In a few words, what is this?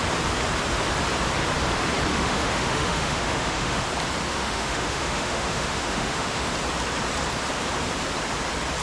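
stream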